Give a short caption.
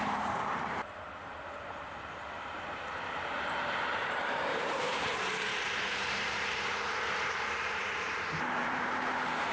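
Road traffic: cars passing at speed.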